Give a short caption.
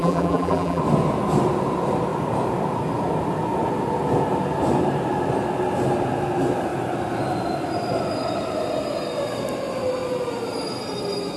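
Electric train running and slowing in Ueno Station: wheel and rail noise with a whine that falls steadily in pitch and a level that slowly eases.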